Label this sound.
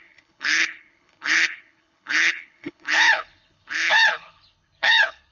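duck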